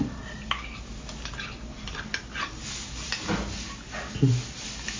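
Metal skewer scraping and clicking against the inside of a split beef marrow bone as marrow is dug out, with irregular short clicks and wet, sticky noises.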